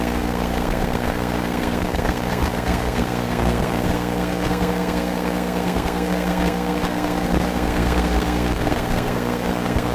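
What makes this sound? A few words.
quadcopter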